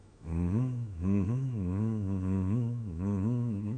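A man humming a low, wavering tune. It starts about half a second in and carries on for some three seconds without a break.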